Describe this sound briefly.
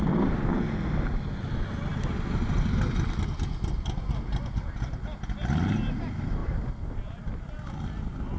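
Shelby Cobra roadster's V8 engine running at low revs, a steady low exhaust rumble, with people's voices over it.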